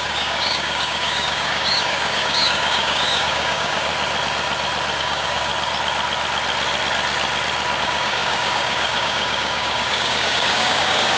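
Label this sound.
diesel locomotive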